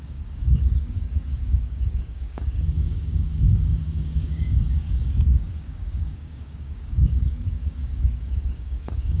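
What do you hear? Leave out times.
Looped background track of crickets chirping: a steady, high, rapid chirring over a low rumble.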